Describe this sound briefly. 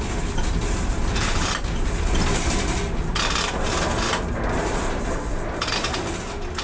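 Ship-to-shore container crane machinery running, with a steady low hum and repeated metallic clanks and knocks as the spreader and container are handled.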